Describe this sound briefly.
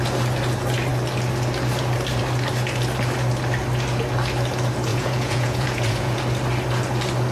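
Four-week-old Greater Swiss Mountain Dog puppies lapping and smacking at soft mush in a bowl: a steady stream of small, irregular wet clicks. A steady low hum runs underneath.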